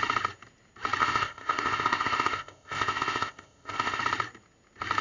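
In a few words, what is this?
airsoft gun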